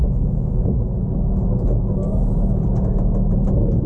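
A steady low mechanical drone, like a motor running, with a few faint clicks; it starts abruptly.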